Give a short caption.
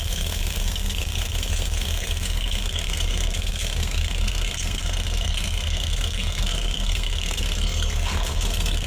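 Diesel freight locomotive running steadily: a low engine rumble with a steady hiss above it.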